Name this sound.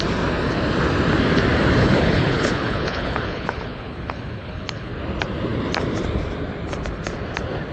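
ocean waves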